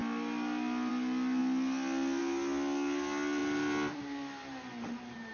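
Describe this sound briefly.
Toyota AE86's 4A-GE four-cylinder with individual throttle bodies, carrying a ported small-port head and Kelford 193C cams, making a full-throttle dyno pull.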